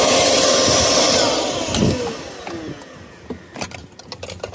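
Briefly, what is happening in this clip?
Car-detailing hot-water extractor machine: a motor runs.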